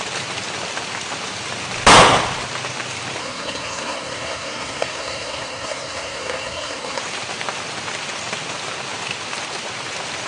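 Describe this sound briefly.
Steady rain falling on forest foliage.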